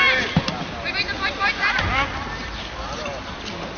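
Voices shouting and calling around a youth football pitch, in the first half or so, then quieter. A single sharp thud comes about half a second in.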